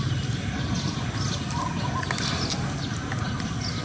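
Small birds chirping again and again over a steady low background noise, with a single sharp click about two seconds in.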